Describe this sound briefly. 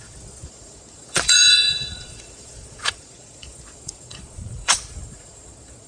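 Winchester Wildcat .22LR rifle with a suppressor firing CCI Quiet rounds: a series of faint, quiet pops and clicks. The ammunition is too weak to cycle the action.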